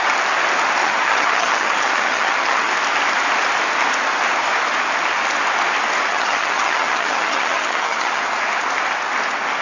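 A large audience applauding steadily, the clapping easing off slightly near the end.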